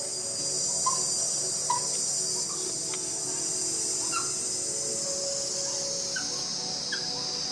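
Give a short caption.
Steady high-pitched insect drone, with a baby macaque giving short, high squeaks and cries while it is massaged.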